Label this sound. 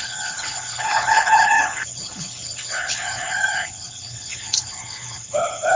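rooster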